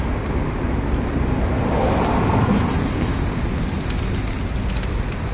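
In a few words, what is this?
traffic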